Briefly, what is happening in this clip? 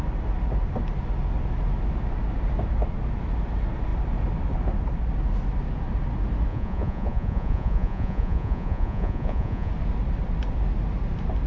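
Steady road noise of a car driving at speed, heard from inside the cabin: a low rumble of tyres and engine with a faint steady hum, and occasional small ticks and rattles.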